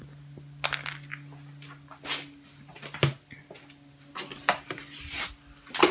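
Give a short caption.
A small dog's claws clicking and scrabbling on a tile floor as it moves about.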